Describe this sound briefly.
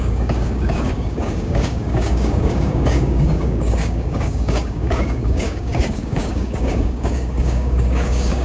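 Diesel-hauled passenger train passing close by.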